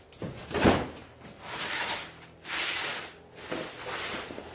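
Flattened cardboard scraping and rustling on a concrete floor as it is moved into place, in several swishes about a second apart, the loudest about a second in.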